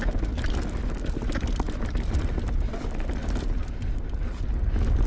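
Mountain bike, a Whyte S150 full-suspension bike, descending rocky singletrack: tyres crunching over stones and the bike rattling, with a steady run of small clicks and knocks over a heavy wind rumble on the microphone.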